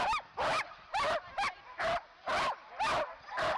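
Sled dogs barking and yelping, loud barks about twice a second with high yips and whines in between.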